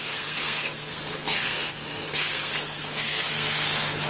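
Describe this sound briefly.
Carpet extraction wand rinsing a carpet: a steady hissing rush of water spray and suction over the low hum of the extraction machine, dipping briefly a few times between strokes.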